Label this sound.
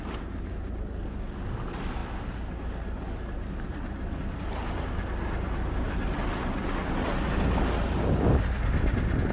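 boat engine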